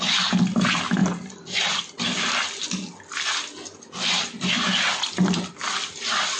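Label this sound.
food mixing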